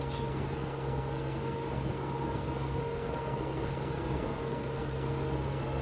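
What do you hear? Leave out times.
Case JX100 tractor's diesel engine running steadily under load as it pulls a subsoiler shank through the soil, with a few short faint ticks now and then.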